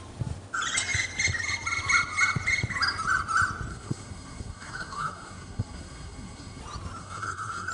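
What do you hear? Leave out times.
Birds chattering and squawking in long runs of rapid calls, broken by a few short pauses, over a low steady hum.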